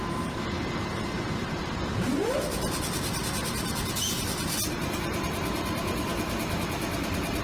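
NR class diesel-electric locomotive idling steadily beside a coupled passenger carriage. A short rising whine comes about two seconds in, and a brief hiss about four seconds in.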